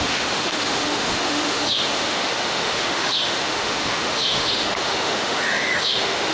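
Small birds chirping, short high chirps every second or so, with a brief bent call about 5.5 s in, over steady outdoor background hiss.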